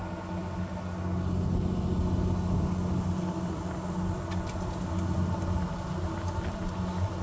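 Fishing boat's engine running steadily, a low drone, with a few light clicks in the second half.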